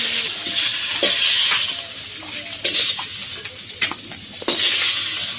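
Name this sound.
frying fish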